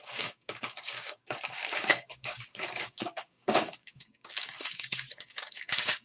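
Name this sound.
card pack wrapper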